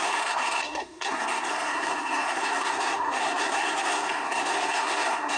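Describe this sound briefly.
Japanese-domestic electric winch motor running with a steady whine, switched on and off from its pendant controller.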